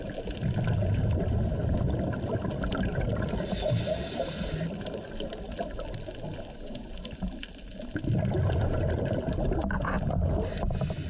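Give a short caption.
A diver's scuba regulator heard underwater.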